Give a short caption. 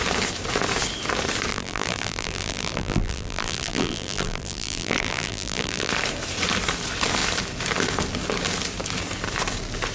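Dyed, reformed gym chalk being crushed and crumbled: a dry, crunchy crackling throughout.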